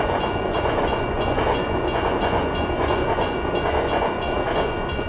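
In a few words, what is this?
railroad crossing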